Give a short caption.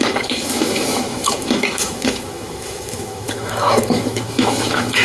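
Close-miked chewing and wet mouth sounds of a man eating soft strawberry cream cake roll, with many small clicks of lips and fork.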